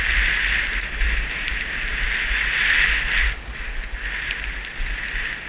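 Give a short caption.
Skis hissing through deep powder snow in two long stretches.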